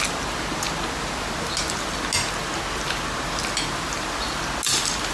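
Spoons, forks and chopsticks clinking against ceramic soup bowls: a scatter of short, sharp clicks, the loudest about four and a half seconds in.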